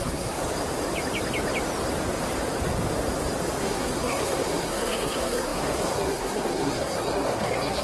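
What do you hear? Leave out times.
Steady wind rushing across an open field of tall grass.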